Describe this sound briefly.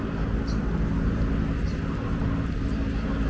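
Steady low hum of road traffic.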